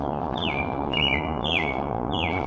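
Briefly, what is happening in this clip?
A songbird calling over and over in woodland: a run of about ten short chirps, each sliding downward in pitch, some in quick pairs, over a steady background rush.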